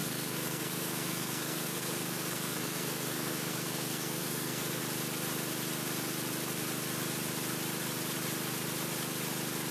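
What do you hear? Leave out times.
Pool filter pump running steadily: a constant motor hum over a hiss of water.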